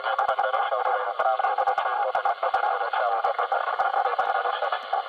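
Far-off station's voice coming through a President Lincoln CB radio's speaker, squeezed into a narrow band and muffled by static, with frequent sharp crackles. The signal is fading in and out over a long-distance skip path, so the speech is hard to make out.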